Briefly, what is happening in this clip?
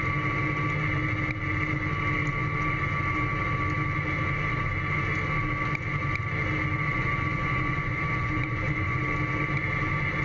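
John Deere tractor running steadily under way across a corn stalk field, heard close up from the front end, with a steady high whine over the engine. A few sharp knocks break in now and then.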